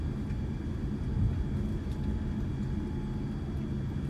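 Cabin noise of a Boeing 787-9 rolling along the runway after touchdown, spoilers raised: a steady low rumble of engines and landing gear, heard from inside the cabin.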